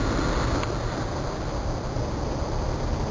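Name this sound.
traffic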